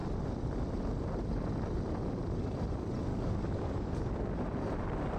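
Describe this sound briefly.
Wind buffeting a phone's microphone on a moving motorcycle, with the motorcycle running underneath; a steady, unbroken rush.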